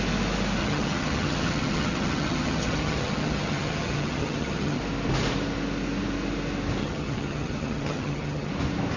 Rua da Barroca, Lissabon, Portugali - Garbage truck in Bairro Alto
Garbage truck shattering glass in Bairro Alto.